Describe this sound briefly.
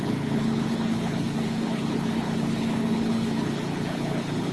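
An engine running steadily throughout, the machinery working a wet concrete pour.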